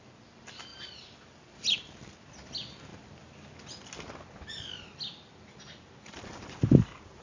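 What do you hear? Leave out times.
Birds giving short, scattered chirps.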